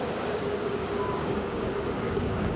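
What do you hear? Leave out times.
Heavy highway traffic: buses and other vehicles passing close by, their engines and tyres making a loud, steady rush.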